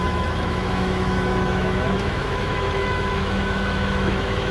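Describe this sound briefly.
A long-reach demolition excavator running steadily, its engine and hydraulics giving a constant hum with a high whine.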